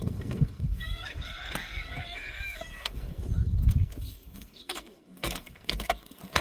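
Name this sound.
shovel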